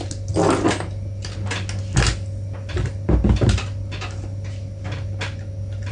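Plastic clicks and knocks as a radio-controlled scale truck with 3D-printed suspension parts is handled and turned over on a tabletop. The heaviest knocks come about two and three seconds in, with lighter clicks after. A steady low hum runs underneath.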